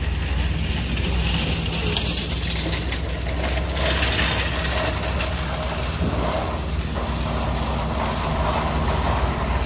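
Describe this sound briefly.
A vehicle engine idling steadily with a low hum.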